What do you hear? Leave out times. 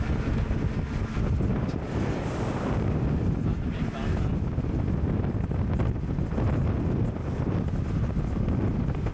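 Motorboat under way, its engine running steadily under heavy wind buffeting on the microphone.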